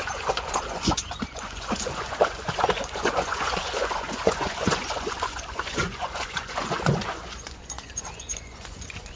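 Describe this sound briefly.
Dogs wading and splashing through a shallow stream, with many quick splashes over running water.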